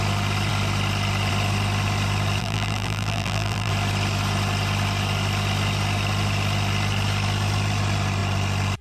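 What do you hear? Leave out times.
Zetor 5011 tractor's three-cylinder diesel engine running steadily with a deep, even hum, heard from the cab.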